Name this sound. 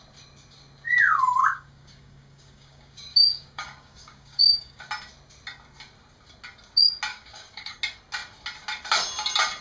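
parrot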